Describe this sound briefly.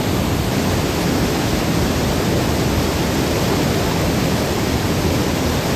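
Flooded mountain river rushing through whitewater rapids over boulders, a steady loud rush of water swollen by days of heavy rain.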